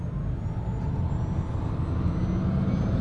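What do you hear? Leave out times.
Tesla Model S Plaid launching hard down the drag strip, heard from inside the cabin.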